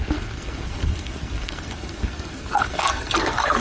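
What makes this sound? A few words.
water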